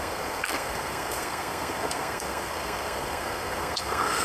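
A man drinking from an aluminium beer can: a short drinking sound about half a second in, a few faint ticks, then a sharp click just before the end as the can comes down, followed by a brief hiss.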